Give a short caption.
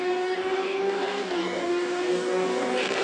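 Endurance-racing superbike engines at high revs, pitch climbing slowly as the bikes accelerate.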